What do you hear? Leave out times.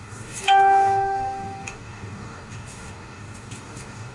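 A kitchen knife peeling garlic cloves by hand, with a few small knife clicks.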